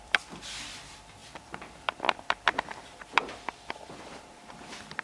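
Footsteps on a hard floor: a string of sharp, irregular clicks, with a brief soft rush of noise about half a second in.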